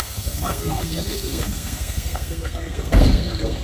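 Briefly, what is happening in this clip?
Engines labouring up a steep gravel climb. First a small car's engine revs up and down.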